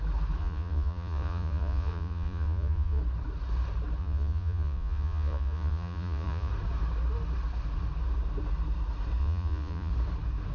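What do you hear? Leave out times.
Steady wind buffeting the microphone over the rush of water along a sailboat's hull as it sails.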